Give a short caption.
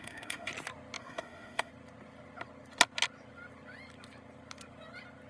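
Homemade slime being squeezed, stretched and pressed by hand, giving a string of short clicks and pops.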